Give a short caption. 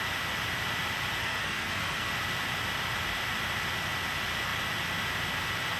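Steady hiss with a thin, constant high-pitched whine running under it, unchanging throughout, with no distinct events.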